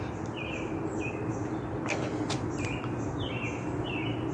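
A bird chirping over and over, short chirps about twice a second, over a steady low background hum, with a faint click about two seconds in.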